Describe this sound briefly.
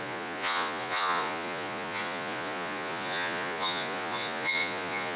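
Metal spoon clinking against a ceramic plate while scooping up the last of the soup: about six sharp clinks.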